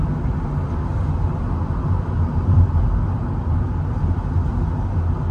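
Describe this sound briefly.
A car driving steadily on a city highway: continuous low rumble of tyres and engine, with no sharp events.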